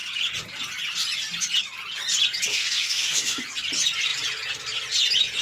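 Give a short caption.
A colony of budgerigars chattering and squawking, many birds calling at once in a dense, continuous warble.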